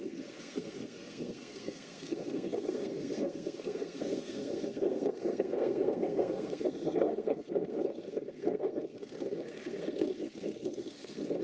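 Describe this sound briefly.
Merlin V-12 engine of a North American TP-51C Mustang running at low power on the ground.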